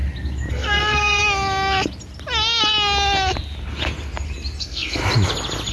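Domestic cat meowing twice: two long, drawn-out meows of about a second each, the second starting with a quick upward slide in pitch before settling.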